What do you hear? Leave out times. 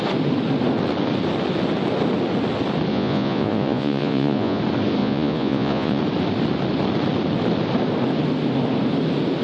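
Steady, loud rushing of wind over the microphone, with no breaks or changes.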